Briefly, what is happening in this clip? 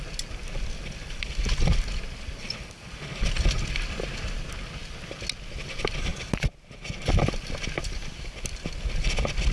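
Mountain bike descending a loose dirt trail at speed: rumbling tyre and wind noise on the riding camera's microphone, with repeated sharp knocks and rattles from the bike's chain and frame over bumps.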